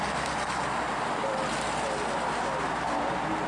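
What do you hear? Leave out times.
A truck's engine running steadily at low speed while the truck manoeuvres, with faint voices in the background.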